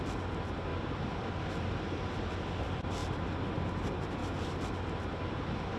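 Steady road and engine noise inside a moving car's cabin, with a few faint ticks here and there.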